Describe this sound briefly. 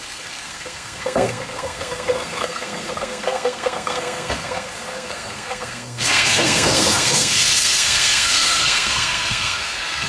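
Ruston steam excavator working.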